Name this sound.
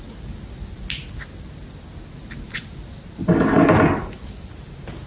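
slime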